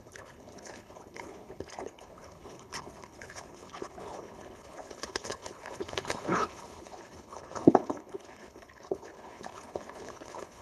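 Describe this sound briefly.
Wild boar herd foraging: scattered rustling and cracking of leaf litter and twigs.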